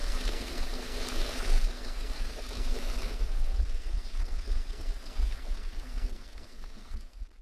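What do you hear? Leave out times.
Lake water lapping, with wind buffeting the microphone: a steady rushing noise over a heavy low rumble.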